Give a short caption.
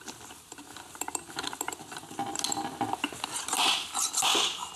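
Light metallic clicks and rattles of nuts and a steel rod being threaded onto a motorcycle clutch hub.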